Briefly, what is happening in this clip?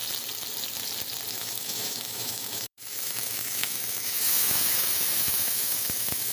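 Chicken wings sizzling steadily as they fry in hot olive oil in a pan.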